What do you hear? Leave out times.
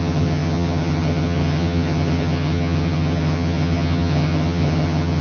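High-wing, strut-braced light aircraft in level flight, heard from the cabin: a steady piston engine and propeller drone with a strong low hum, over rushing wind noise.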